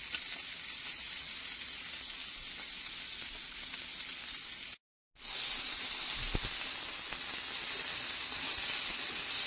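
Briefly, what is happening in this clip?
Food sizzling in frying pans: lamb chops and potato cubes in butter, and green beans, carrots and onion, a steady hiss with a few knocks of a utensil against the pan.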